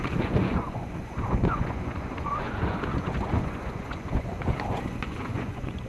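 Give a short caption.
A mountain bike riding fast down a dirt singletrack: tyre noise and frequent knocks and rattles as it runs over the rough ground, with wind rushing over the microphone.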